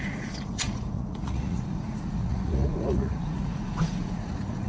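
Electric trolling motor humming steadily, with one sharp click about half a second in.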